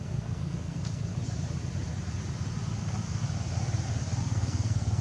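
A motor vehicle engine running steadily, a low hum that grows louder in the second half, with a steady high hiss over it.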